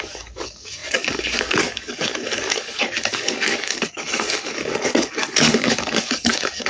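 Plastic toy packaging crinkling and rustling as it is handled, with irregular crackles throughout.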